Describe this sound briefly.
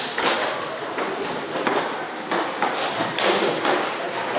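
Table tennis balls clicking sharply off paddles and tables, many hits in quick, irregular succession.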